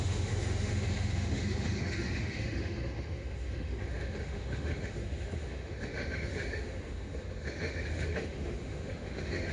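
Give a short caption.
Diesel freight locomotives, a GE ES44AC leading a GE AC44C6M, approaching with a low rumble that grows steadily louder.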